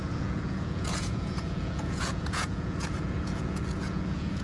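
An engine running steadily at idle, with a few short scrapes of a trowel working mortar around a pipe.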